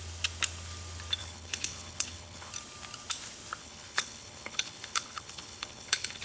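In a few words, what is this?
wrench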